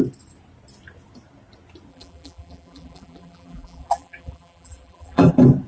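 Scattered light clicks and metallic clinks of utensils against a steel kadhai holding mustard oil, with a louder thump about five and a half seconds in.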